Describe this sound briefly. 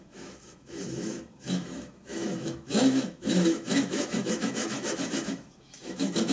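Wood handsaw cutting a shallow starting kerf across a square wooden rail, its blade guided in the slot of a wooden miter box.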